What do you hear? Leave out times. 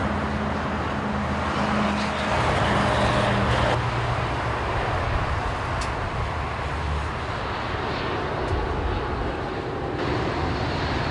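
Boeing 787-8's jet engines running at low taxi power: a steady rushing hum.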